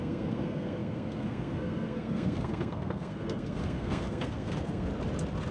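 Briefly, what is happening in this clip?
Cabin noise of a Boeing 737-800 on final approach: a steady rush of airflow and engine noise with a steady hum.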